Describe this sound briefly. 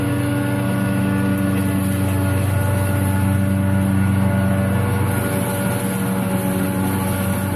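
Diesel tractor engines working hard under load while a PZ maize chopper runs, chopping forage maize and blowing it into a trailer, with a steady droning note.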